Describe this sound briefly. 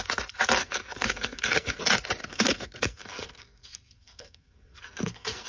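Corrugated cardboard being torn by hand: runs of short rips in two bouts.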